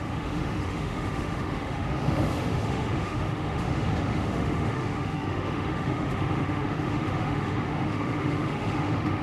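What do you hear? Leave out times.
A burning oil-well gusher gives a steady, heavy rushing noise.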